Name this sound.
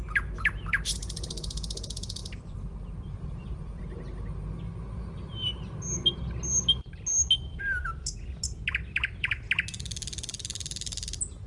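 bird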